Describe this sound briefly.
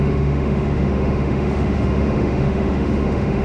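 Piper Cherokee 180's four-cylinder Lycoming O-360 engine and propeller running steadily, heard from inside the cockpit.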